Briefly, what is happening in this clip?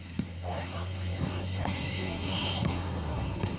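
A volleyball being struck by hands during a rally.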